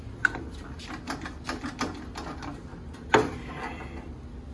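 Irregular mechanical clicks and taps from a JUKI LG-158 double-needle walking-foot sewing machine being turned over slowly by hand at its handwheel, with one louder knock about three and a half seconds in.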